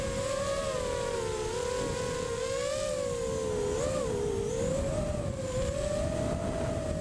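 Electric motors and propellers of a 250-size FPV racing quadcopter whining in flight, the pitch wavering up and down with the throttle.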